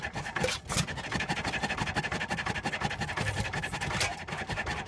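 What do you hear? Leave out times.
Bates & Edmonds stationary gas engine running, its valve gear and igniter linkage clattering steadily.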